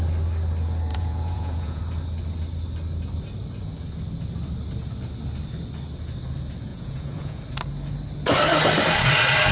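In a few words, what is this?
car engine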